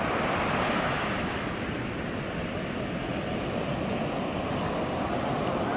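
Pacific Ocean surf breaking and washing up a sand beach, a steady wash of noise.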